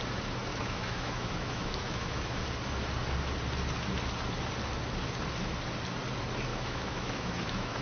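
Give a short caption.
Steady rain falling.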